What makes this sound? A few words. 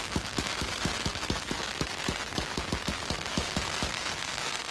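fireworks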